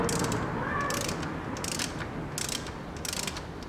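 Hand ratchet with an 11 mm socket clicking in short bursts, about six of them, one every two-thirds of a second or so, as it is swung back and forth to unscrew the upper plug on an automatic transmission case.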